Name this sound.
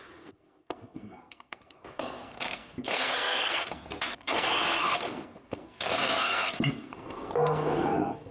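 impact wrench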